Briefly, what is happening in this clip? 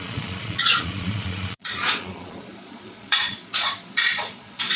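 Spatula scraping a wok while stir-frying lettuce.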